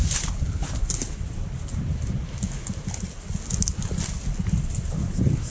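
Footsteps and the scrape of boots and legs pushing through wet scrub and grass tussocks on a steep slope, over a steady low rumble of wind on an action camera's microphone.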